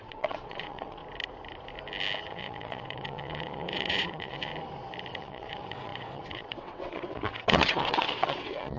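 Car engine running, heard from inside a car driving over a rough snowy track, with repeated knocks and rattles and a loud crunching burst about seven and a half seconds in. Near the end a quad bike engine takes over.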